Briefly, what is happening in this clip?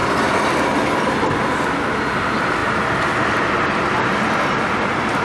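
Steady outdoor background noise of traffic.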